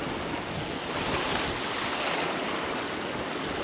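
Steady wind noise on the microphone over the rushing wash of rough water in tidal overfalls around a small boat.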